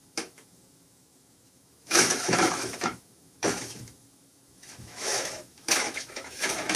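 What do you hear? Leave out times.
Plastic circular-track cat toy rattling and scraping in irregular bursts as cats paw at the mouse inside it through the slots in its rim.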